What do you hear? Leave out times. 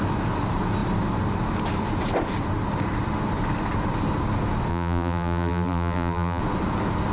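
Airbus A380 engines at takeoff power, heard inside the cabin during the takeoff roll.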